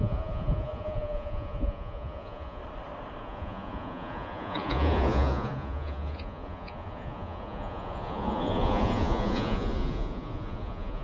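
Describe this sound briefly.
Traffic and wind noise heard from a moving bicycle.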